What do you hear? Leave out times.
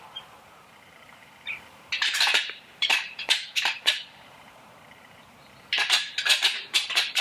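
Deer antlers rattled together in three bouts of rapid clacking and clicking: rattling that imitates two bucks fighting, to draw in a rutting buck.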